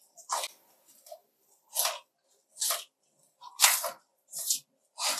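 Chewing a big mouthful of French fries: a series of short, wet crunching mouth sounds, about one a second, the loudest a little past the middle.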